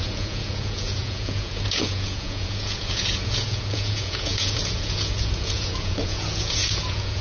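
Clear plastic shrink wrap crinkling and rustling as it is peeled off a cardboard box, with a few sharper crackles about one and a half, four and a half and six and a half seconds in. A steady low hum runs underneath.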